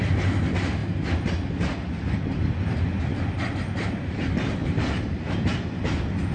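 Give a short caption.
Freight train of steel-coil flat wagons and open wagons rolling past, a steady rumble with a continuous clatter of wheels clacking over rail joints.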